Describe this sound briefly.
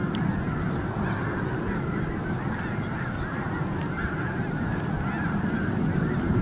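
A large flock of geese honking, many calls overlapping in a continuous chorus.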